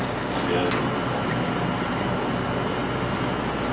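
Steady room hum with faint voices in the background about a second in.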